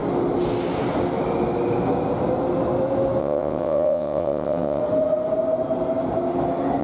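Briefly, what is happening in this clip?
Izukyu 2100 series electric train pulling out of the station.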